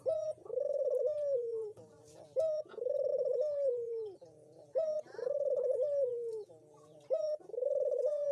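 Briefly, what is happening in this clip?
Ringneck dove (burung puter) cooing.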